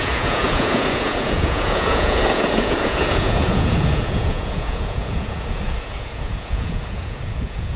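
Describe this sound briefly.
Amtrak Capitol Limited passenger train passing at speed.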